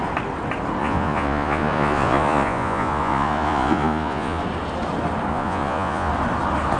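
Steady hum of road traffic, with faint light ticks about three times a second.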